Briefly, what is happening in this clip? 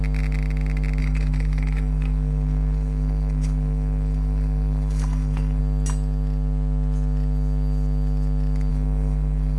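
Homemade Geiger counter clicking as it detects radiation from a sample marked radioactive.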